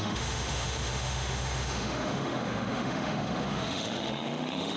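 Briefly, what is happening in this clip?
Pickup truck doing donuts: the engine revs up and down over and over while the tires squeal and skid on the pavement.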